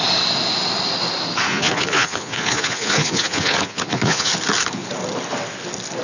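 Kitchen food-preparation noises: a quick, irregular run of sharp clicks and knocks from utensils and cookware, with a short rushing noise about four and a half seconds in, then quieter handling sounds.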